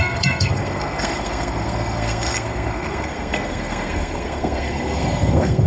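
Two sharp metallic clinks with a short ring, under half a second in, as pieces of metal knock together. Wind buffets the microphone from about five and a half seconds in.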